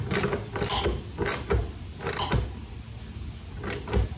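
Irregular sharp metallic clicks and clanks of a hand wrench tightening a bolt on an Evinrude Big Twin 40 outboard's powerhead, loudest about a second in and near the end.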